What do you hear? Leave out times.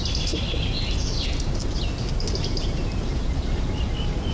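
Woodland birds chirping and giving short falling whistles over a faint, steady low rumble of background noise.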